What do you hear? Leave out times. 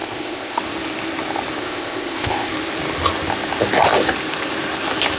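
A Mitsubishi SUV creeping over a rocky dirt track, its tyres crunching and popping on loose stones and dry leaves over a low steady engine hum.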